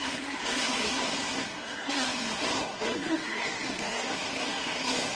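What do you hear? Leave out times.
Electric centrifugal juicer running loudly while coriander and carrots are fed down its chute. Its whine keeps dropping in pitch and recovering as the motor takes the load of each piece.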